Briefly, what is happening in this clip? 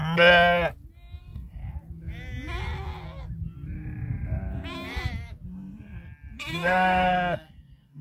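A flock of sheep and goats bleating.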